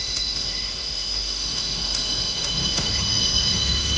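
N gauge Kato TGV Sud-Est model train running toward the microphone, its LokSound 5 decoder playing TGV running sound through the model's small speaker: a steady high-pitched whine growing louder as it nears, with a low rumble building about two and a half seconds in and a few sharp clicks.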